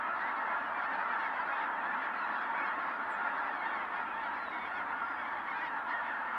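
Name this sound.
goose flock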